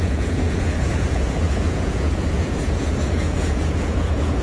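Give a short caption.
Freight train of autorack cars rolling past: a steady, loud rumble of steel wheels on rail.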